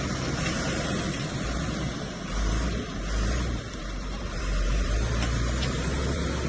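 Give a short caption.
Diesel engine of heavy earthmoving machinery running steadily with a low rumble.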